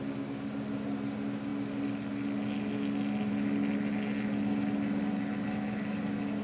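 Tiko delta 3D printer's stepper motors whining steadily on two held tones as the effector is driven slowly down toward the print bed.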